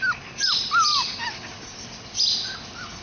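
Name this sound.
bird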